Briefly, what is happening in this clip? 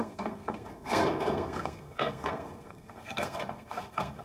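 Hands fitting a dryer blower wheel fan onto its motor shaft: a series of irregular clicks and knocks with some rubbing.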